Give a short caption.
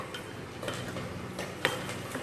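A metal spoon stirring a thick sauce mixture in a small glass bowl, clinking against the glass in irregular light ticks.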